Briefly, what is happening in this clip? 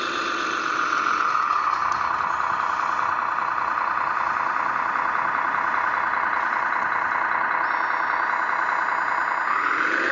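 Radio-controlled model Liebherr LRT 1100-2.1 crane running, a steady mechanical whine with a motor-like hum.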